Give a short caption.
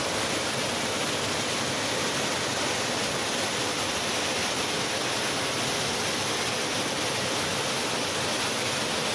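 Waterfall pouring down a steep rock face into a pool: a steady, even rush of falling water.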